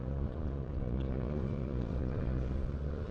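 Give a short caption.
Steady low rumble of road traffic and wind on the microphone.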